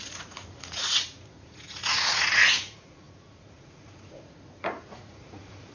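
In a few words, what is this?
fish skin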